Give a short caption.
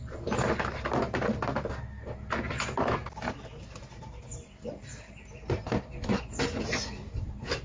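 Hard plastic parts of a portable upholstery spot cleaner being handled and fitted together: irregular clicks, taps and knocks as the tank is seated and the hose is moved.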